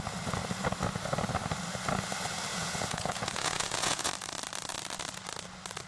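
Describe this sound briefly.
Snow Cone ground fountain firework burning, a steady hiss of spraying sparks.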